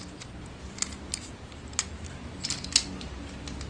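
Irregular sharp clicks and taps of a Transformers Masterpiece Tracks figure's plastic parts being twisted and snapped into place by hand during its transformation.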